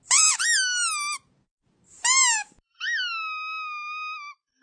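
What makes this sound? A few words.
squeak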